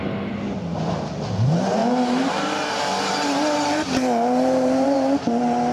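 BMW E36 coupé rally car engine at full throttle: the revs climb steeply about one and a half seconds in, then hold high, with two brief breaks for upshifts.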